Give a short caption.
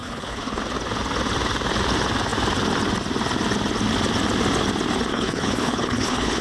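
Mi-24 military helicopter flying low, its rotor and turbines making a steady deep rumble.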